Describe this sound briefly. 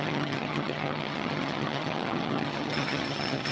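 Wooden roller coaster train rolling out of the station and climbing the chain lift hill, clattering steadily with a dense run of clicks.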